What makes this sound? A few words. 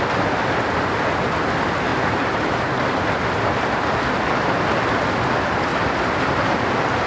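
rain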